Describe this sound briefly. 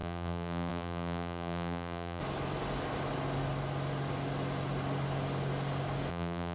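Slick 540 aerobatic aircraft's six-cylinder Lycoming piston engine heard from inside the cockpit.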